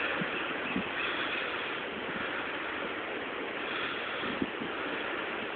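Distant surf washing against rocks below, a steady wash that swells and eases every couple of seconds, with a few faint knocks.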